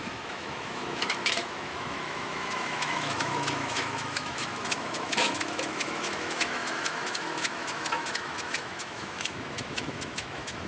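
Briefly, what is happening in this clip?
A knife cutting a firm fruit held in the hand: quick sharp clicks of the blade going through the flesh and pieces dropping into a small steel tray.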